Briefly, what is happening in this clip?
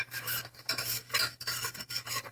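A utensil stirring and scraping in a stainless-steel saucepan of elderberries boiling in water.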